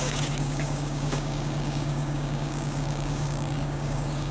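Steady low hum inside a parked car's cabin, with a few faint clicks in the first second or so.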